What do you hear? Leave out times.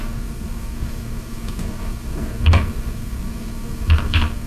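A handful of separate keystrokes on a computer keyboard, unevenly spaced, as a short numeric code is typed in.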